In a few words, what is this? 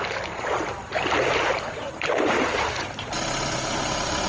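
car engine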